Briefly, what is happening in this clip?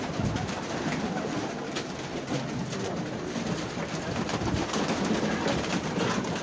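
A flock of domestic pigeons cooing continuously, many birds overlapping, with scattered short clicks among them.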